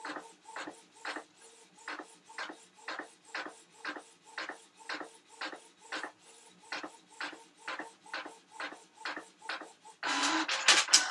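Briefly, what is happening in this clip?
A printer printing.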